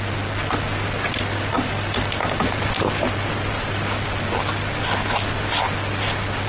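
Irregular small clicks and taps close to the microphone, a quick run of about a dozen and then a few fainter ones later: contact noise from a cat rubbing her face and a pom-pom toy against the camera.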